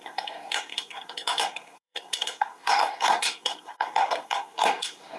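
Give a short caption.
Utility knife with a snap-off blade cutting through wooden popsicle sticks on a wooden cutting board. It makes a run of short, irregular scraping clicks with brief pauses between strokes.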